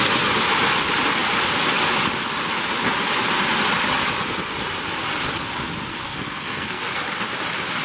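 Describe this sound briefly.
Hailstorm: heavy rain and hail pelting down, a loud, dense hiss thick with small sharp ticks of hailstones striking.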